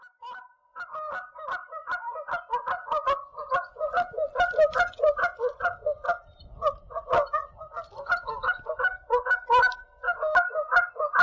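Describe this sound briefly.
A flock of geese honking in a dense, nearly continuous chorus, with only short breaks, and occasional sharp clicks.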